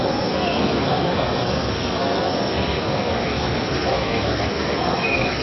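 Steady chorus of insects trilling. About three seconds in, a quick run of short, sliding bird notes joins it.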